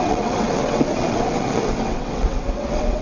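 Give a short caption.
Running sound inside a Kita-Osaka Kyuko 9000-series subway car in a tunnel: wheel and rail rumble with loud air-conditioning hiss, and the whine of its Toshiba IGBT-VVVF inverter and permanent-magnet synchronous motors. The whine holds a steady note.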